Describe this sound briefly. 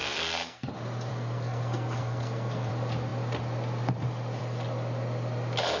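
Cordless oscillating multi-tool running steadily with a buzz as it undercuts a wooden door jamb.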